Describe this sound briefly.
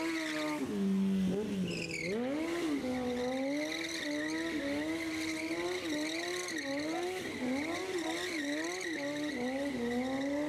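Sport motorcycle engine revving up and down in quick rises and falls while its rear tyre squeals, sliding on the paving as the bike drifts in tight circles.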